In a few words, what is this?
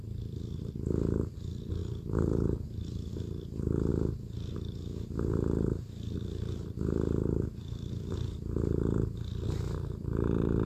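cat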